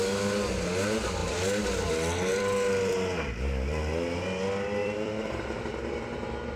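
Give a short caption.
Lancia 037 rally car's supercharged four-cylinder engine accelerating hard, its pitch rising and dropping several times through the gears.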